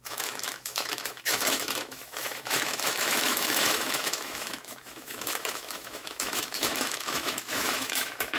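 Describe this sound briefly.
Plastic bags crinkling and rustling as hands open a large clear bag and handle the small zip-top bead bags inside, with irregular sharp crackles.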